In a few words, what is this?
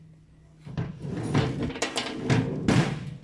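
workbench handling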